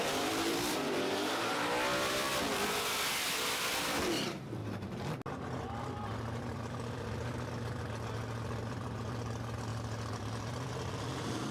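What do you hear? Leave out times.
Drag race car engines idling and blipping the throttle, the pitch wavering up and down.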